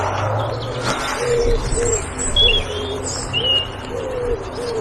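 A pigeon cooing, a steady run of short, low coos repeated about every half second. A small bird gives a few brief high chirps about two and a half to three and a half seconds in.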